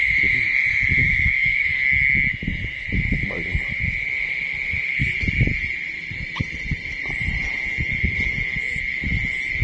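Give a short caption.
Dense chorus of crickets, a steady high trill that runs unbroken.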